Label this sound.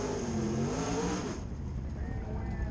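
race car engine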